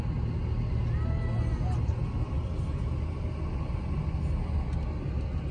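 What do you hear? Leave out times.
Steady road and engine rumble inside the cabin of a moving car, a deep, even drone without breaks.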